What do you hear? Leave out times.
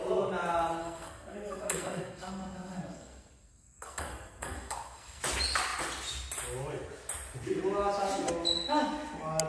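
Table tennis balls clicking sharply off paddles and the table in quick rallies, with people's voices talking and calling out over the play.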